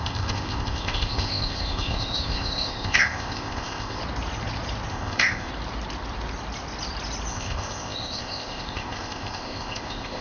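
Outdoor ambience: a steady low rumble with faint, high bird calls, and two sharp clicks about two seconds apart.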